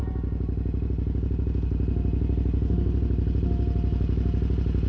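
KTM 990 Adventure's V-twin motorcycle engine running steadily with an even, fast low pulse.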